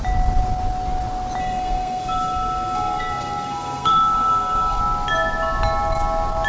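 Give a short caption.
Wind chimes ringing, many clear tones struck at irregular moments, each ringing on and overlapping the others, over a low rumble.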